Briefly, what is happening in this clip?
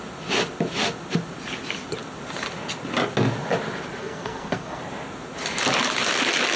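A few soft knocks and taps from handling.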